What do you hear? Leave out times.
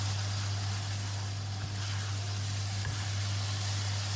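Dried anchovies and chilli paste (sambal) sizzling in a wok as they are stirred with a wooden spatula.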